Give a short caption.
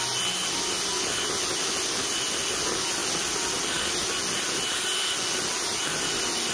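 Electric hand mixer running steadily, its twin beaters whipping eggs, sugar and cake emulsifier in a glass bowl into a thick, pale sponge batter. An even whir with a faint constant whine.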